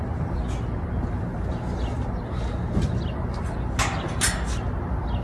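Hitch-mounted steel cargo carrier being lifted and folded up: a few light knocks and clanks, the loudest two close together about four seconds in.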